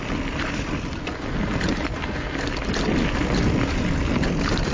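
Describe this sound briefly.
Mountain bike riding over a rough dirt and stone singletrack: tyres rolling on the gravel, with frequent rattles and knocks from the bike, under steady wind noise on the microphone.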